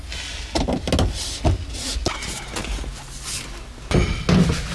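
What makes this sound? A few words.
cordless ratchet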